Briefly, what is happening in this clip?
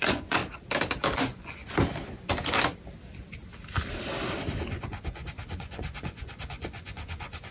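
Mondo Llama colored pencil shading back and forth on paper, a soft, fast, steady scratching as a colour swatch is laid down.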